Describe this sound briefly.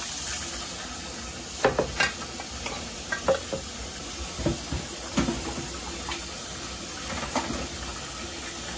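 Kitchen tap running into the sink during dishwashing, a steady rush of water.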